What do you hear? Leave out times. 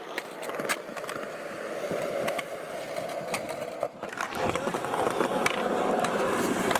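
Skateboard wheels rolling on smooth concrete, a steady rolling rumble, with scattered sharp clicks and knocks from the board hitting the ground.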